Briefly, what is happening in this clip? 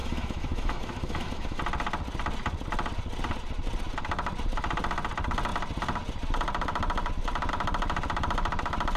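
The four-cylinder engine of a 1991 Fiat Panda 4x4, flooded with petrol, turning over on the starter but not starting cleanly.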